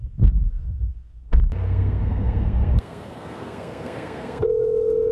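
Thuds of a car door as someone gets in and shuts it, a low rumble for about a second and a half, then a single steady telephone ringing tone of about a second, heard through the car's hands-free phone as a call is placed.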